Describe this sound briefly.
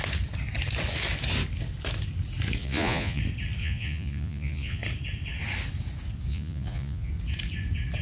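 A steady high-pitched insect drone over a low rumble.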